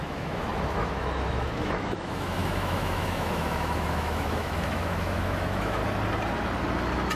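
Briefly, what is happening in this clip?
Diesel tractor engines running as several tractors, among them a Massey Ferguson, John Deeres and a Fiat, drive past one after another.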